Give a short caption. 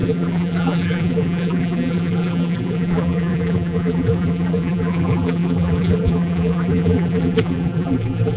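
A steady low hum of a small motor running without change.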